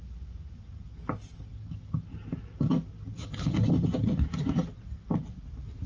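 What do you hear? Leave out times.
Fingers handling a tiny rubber food-shaped eraser, a miniature strawberry cake.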